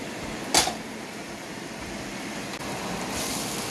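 Diced peppers and onions sizzling in a nonstick frying pan, a steady hiss that grows stronger near the end. One sharp knock about a second in, the loudest sound.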